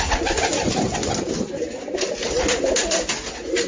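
Domestic white pigeons cooing in their loft, a steady low burble, with scattered light clicks and rustles throughout.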